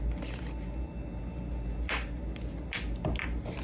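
A deck of tarot cards being picked up and handled over a stone tabletop, with a few sharp taps and clicks in the second half, under a low steady hum.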